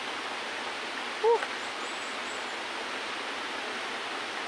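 Shallow river running over rocks, a steady rushing. About one and a half seconds in, a brief voiced sound and a single click.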